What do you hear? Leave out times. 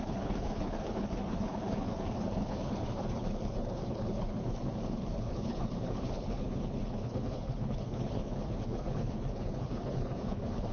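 Heavy waterfall water pouring and drumming on the roof, sunroof glass and windshield, heard from inside an SUV's cabin over the low hum of its running engine.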